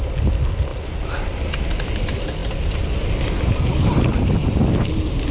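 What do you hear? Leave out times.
Wind buffeting the microphone on a moving bicycle, over the rumble of tyres rolling on a gravel path, with scattered small ticks from stones under the wheels.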